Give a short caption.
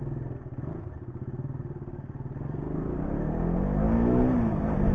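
KTM RC 200's single-cylinder engine running as the bike rolls slowly.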